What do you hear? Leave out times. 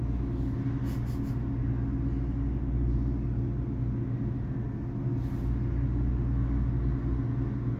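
Steady low mechanical hum and rumble.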